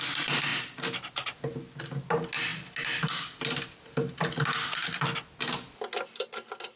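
A miter-cut oak joint with a glued biscuit cracking and crackling in a rapid, irregular run of sharp clicks as a press pulls it apart and the wood splits along the grain, with a low steady hum beneath that stops about five and a half seconds in.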